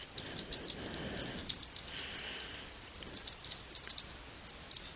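Fast typing on a computer keyboard: quick runs of key clicks broken by short pauses.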